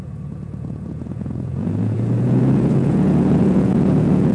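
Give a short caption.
Kitfox light aircraft's propeller engine, heard from the cockpit, idling steadily.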